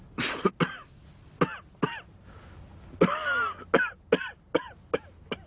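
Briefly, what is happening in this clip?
A man in a coughing fit: harsh, hacking coughs and throat clearing, broken by strained, voiced groans and gasps.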